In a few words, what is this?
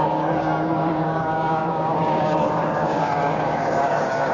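outboard motor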